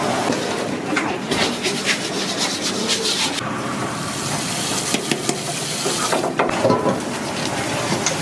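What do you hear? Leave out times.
Continuous busy street-kitchen noise: running and splashing water with a steady hiss, broken by scattered clinks and knocks of utensils.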